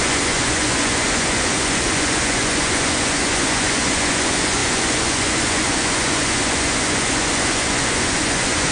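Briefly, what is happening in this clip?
Onboard sound of an FPV model aircraft's electric motor and propeller running steadily at cruise: a constant drone mixed with loud wind rush.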